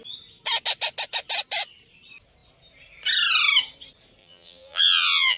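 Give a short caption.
Parakeets calling.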